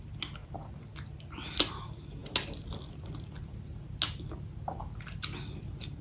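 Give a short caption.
A person chewing a mouthful of spaghetti carbonara: quiet, irregular wet mouth smacks and clicks, with noodles being sucked in. There is a steady low hum underneath.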